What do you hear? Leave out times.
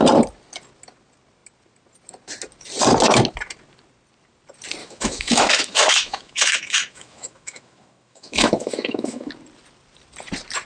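Hands working on metal parts of a chainsaw: small clinks, rattles and scrapes of fittings, cable and a ratchet on a workbench, coming in irregular bunches with short silent pauses between.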